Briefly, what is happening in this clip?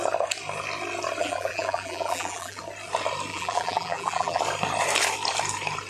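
Close-up chewing and mouth sounds of someone eating fried chicken and rice with his hands, with many small clicks and crackles, over a steady rushing noise and a low hum.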